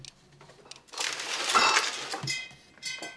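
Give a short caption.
Workshop handling sounds of tools and wood on a bench: scattered light clicks.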